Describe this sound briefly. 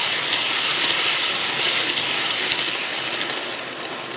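00 gauge model train, a Stanier 8F 2-8-0 hauling car-carrier wagons, running on the track.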